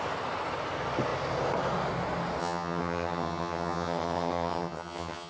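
Steady outdoor background noise, an even hiss with a faint low hum, and a light click about one and a half seconds in.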